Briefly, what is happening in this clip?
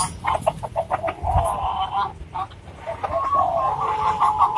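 Ayam Cemani chickens clucking.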